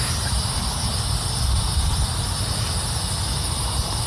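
Steady, continuous insect chorus of crickets trilling high, over a low rumble.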